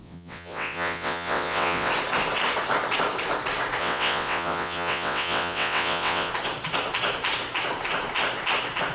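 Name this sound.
audience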